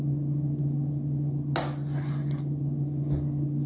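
A kitchen knife cutting through dense cake on a wooden cutting board, with one sharp knock of the blade on the board a little under two seconds in. A steady low hum runs underneath.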